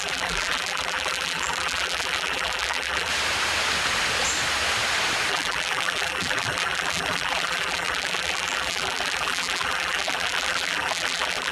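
Shallow creek water running over a riffle, a steady even rush.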